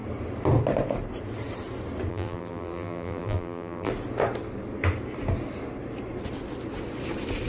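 Packaging being handled on a table: a cardboard box and a plastic postal mailer. There is a loud sharp knock with a quick rattle of clicks about half a second in, then several lighter taps and clicks, over a faint steady hum.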